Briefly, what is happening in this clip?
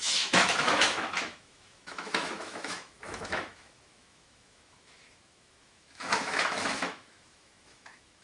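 Paper grocery bag rustling and crinkling as groceries are handled and taken out of it, in irregular bursts with quiet gaps between.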